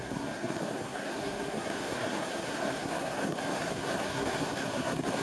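Steady shipyard machinery noise: a continuous hiss with a low drone and no distinct events.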